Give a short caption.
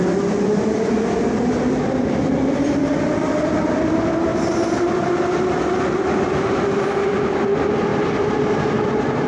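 Metro train pulling out of the station.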